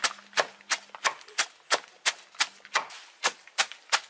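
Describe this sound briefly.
A machete chopping a pile of leafy greens on a wooden chopping block.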